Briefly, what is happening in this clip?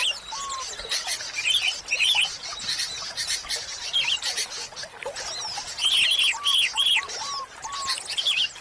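Sooty-headed bulbuls singing.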